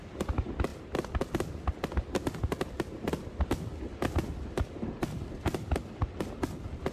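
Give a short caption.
Fireworks display: a dense, unbroken barrage of aerial shell bursts, rapid bangs following close on one another.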